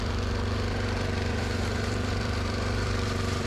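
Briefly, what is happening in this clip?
Small fishing boat's motor running at a steady, unchanging speed, a constant engine hum.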